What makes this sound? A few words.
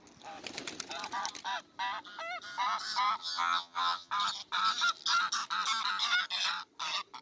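goose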